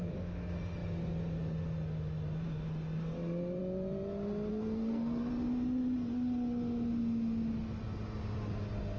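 Honda CBR600F4's inline-four engine running under way as the bike is ridden, holding a steady note, then revving up about three seconds in, holding the higher note, and easing back off near the end.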